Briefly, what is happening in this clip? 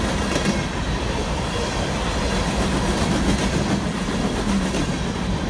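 Loud, steady rumble of a freight train rolling past, its wheels clicking over the rail joints, with thin steady wheel-squeal tones over the rumble.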